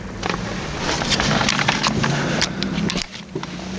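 Handling noise inside a car cabin: a few sharp clicks and light knocks, bunched in the second half, over a steady low hum.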